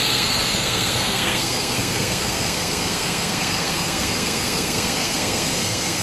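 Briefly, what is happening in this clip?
Steady industrial din of a running four-screw cast stretch film extrusion line. A high-pitched hiss sits over the machine noise.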